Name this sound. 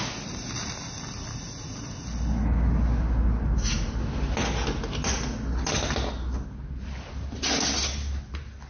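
bicycle chain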